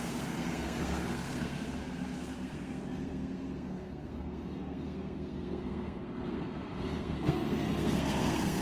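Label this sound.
go-kart engine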